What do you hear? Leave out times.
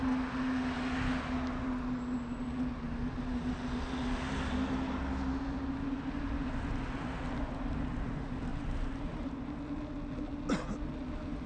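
City street traffic noise with a steady hum and a low rumble.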